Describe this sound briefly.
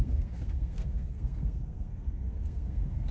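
Cabin noise of a car driving: a steady low rumble of engine and tyres.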